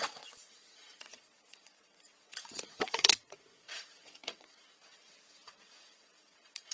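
Scattered clicks and light knocks of small objects being handled, with a cluster of louder knocks about two and a half seconds in.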